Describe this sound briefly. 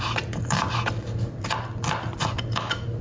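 Kitchen knife chopping an onion on a wooden cutting board.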